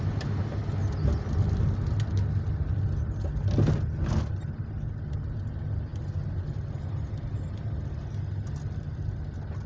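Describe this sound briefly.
Car driving along a wet road, a steady low engine and tyre rumble.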